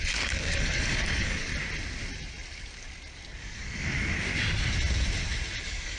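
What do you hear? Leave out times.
Inflatable ring tube sliding down a waterslide.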